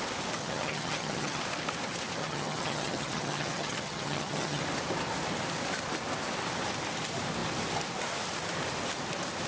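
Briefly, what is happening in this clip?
Heavy rain mixed with small hail falling on a concrete patio and gravel: a steady, dense hiss with many fine ticks of individual impacts.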